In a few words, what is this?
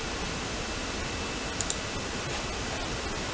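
computer mouse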